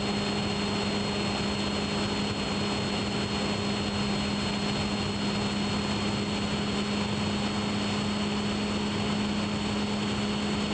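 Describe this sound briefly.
Electric E-flite Park 480 motor and propeller of a HobbyZone Super Cub model plane running steadily in flight, heard from the plane's onboard camera with a constant rush of wind.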